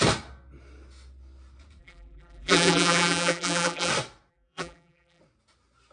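Cordless drill driving screws to fasten a bathroom exhaust fan housing into the ceiling framing: a short burst right at the start, then a longer run of about a second and a half near the middle.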